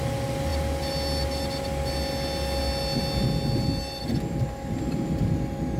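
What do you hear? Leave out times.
Small bush plane's engine and propeller drone steadily in the cockpit during landing on a gravel airstrip.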